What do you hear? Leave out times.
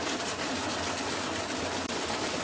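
Front-loading washing machine spinning hard out of balance, its cabinet shaking and banging in a loud, continuous rapid clatter as the door flaps and the metal panels rattle and break away. The machine is destroying itself.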